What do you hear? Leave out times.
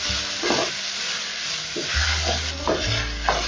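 Goat meat, onions and green capsicum frying in an aluminium pot while being stirred with a wooden spoon.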